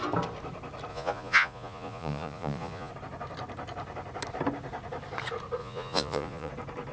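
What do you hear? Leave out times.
A dog panting steadily, with a few sharp clicks of wire strippers cutting and stripping a battery cable end.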